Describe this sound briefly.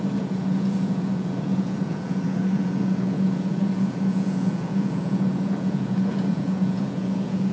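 Inside an R142 subway car rolling slowly forward: a steady low hum from the train's motors and equipment over wheel-on-rail rumble, with faint higher steady tones.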